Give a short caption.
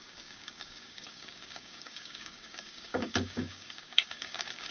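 A thin disc of yeast dough frying in hot vegetable oil in a deep pot: a faint steady sizzle with fine crackling, and a few light clicks as metal tongs turn and lift it.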